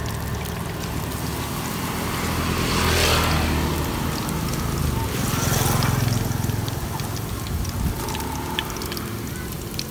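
Beaten egg sizzling in hot oil in an aluminium wok as it is poured in and rolled onto a skewer for telur gulung, with small crackles; the sizzle swells about three seconds in and again about six seconds in. A steady low engine rumble runs underneath.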